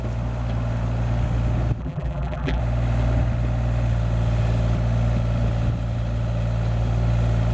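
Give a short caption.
Hyundai 35Z-7 mini excavator's diesel engine running with its hydraulics working as the bucket digs and lifts gravel.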